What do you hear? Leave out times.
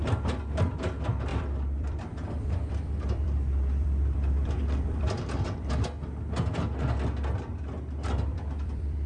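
Komatsu PC210 hydraulic excavator at work: its diesel engine runs steadily while the bucket digs wet soil, with repeated sharp clanks and knocks from the bucket and its linkage that come in clusters.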